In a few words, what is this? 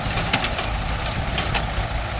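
hay baler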